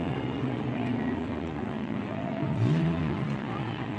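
Demolition derby car engines running, one revving up about three seconds in, with voices in the background.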